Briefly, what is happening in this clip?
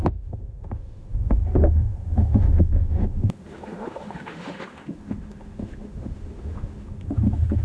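Kayak-mounted action camera picking up low rumbling and repeated knocks and clicks as its boom arm is handled and adjusted.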